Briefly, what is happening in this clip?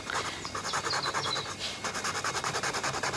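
Drawing pen scratching on sketchbook paper in quick, repeated hatching strokes, faint.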